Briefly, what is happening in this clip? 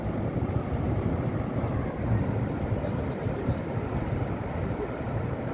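Steady low roar of ocean surf breaking on a sandy beach, mixed with wind.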